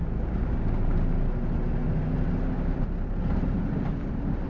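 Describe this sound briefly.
City bus driving along a street, heard from inside the passenger cabin: a steady low rumble of engine and road noise.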